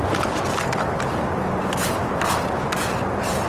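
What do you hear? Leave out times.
Light clicks and taps of a worn plastic portable cassette player being handled and turned over in the hands.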